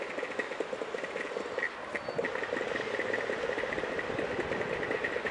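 Longboard's urethane wheels rolling over pavement: a steady gritty rumble with fast light ticking, and one sharper knock about two and a half seconds in.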